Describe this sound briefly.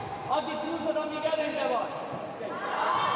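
A handball bouncing and thudding on the wooden floor of a sports hall.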